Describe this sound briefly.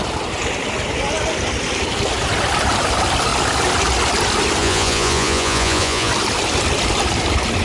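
A shallow sheet of water flowing over a glass roof.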